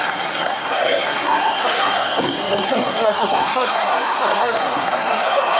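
Many overlapping, indistinct voices in a large, echoing hall, with occasional light knocks and thuds mixed in.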